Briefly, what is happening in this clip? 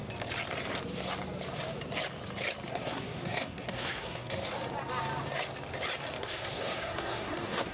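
Busy street-market ambience: background chatter of passers-by, scattered clatter, and the steady hum of nearby engines.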